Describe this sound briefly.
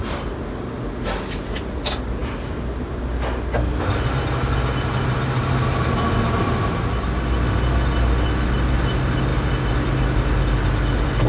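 Metal clinks and knocks of a lathe's four-jaw chuck being set up with a chuck key.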